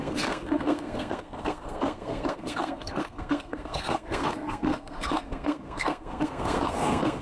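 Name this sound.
ice chewing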